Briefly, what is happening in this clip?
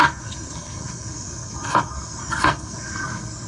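Kitchen knife chopping peeled potato into dice on a wooden cutting board: about eight sharp knocks of the blade striking the board at an uneven pace, some in quick pairs.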